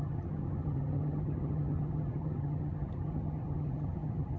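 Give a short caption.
Steady low rumble of road and engine noise heard inside a moving car's cabin.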